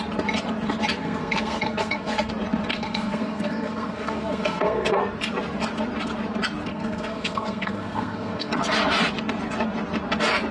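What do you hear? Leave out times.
Close-up eating: chewing and mouth noises, with chopsticks clicking and scraping against a wooden bowl. There are a few longer rushes.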